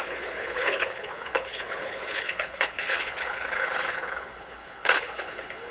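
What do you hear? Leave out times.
Skateboard wheels rolling on a concrete bowl in short hazy runs, broken by a dozen or so sharp clacks of the board hitting the concrete and coping. It sounds thin and dull, played back off old videotape.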